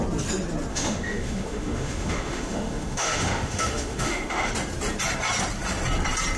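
Dishes and cutlery clinking and clattering, a scatter of sharp clinks that grows busier in the second half.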